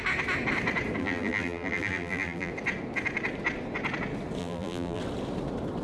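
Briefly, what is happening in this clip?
Ducks quacking.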